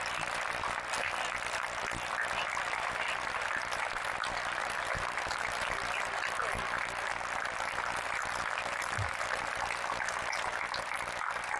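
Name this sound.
crowd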